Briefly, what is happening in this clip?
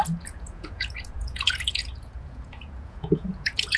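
Potatoes lifted out of a bowl of water and set down on a wooden cutting board: water dripping and splashing in short bursts, with soft knocks of the potatoes on the wood.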